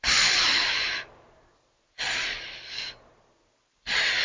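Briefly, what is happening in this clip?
A woman breathing hard through a set of weighted glute bridges.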